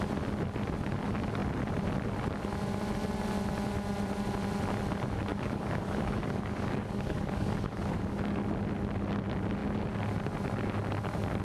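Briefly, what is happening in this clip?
Small drone's electric motors and propellers buzzing steadily at a fairly high pitch.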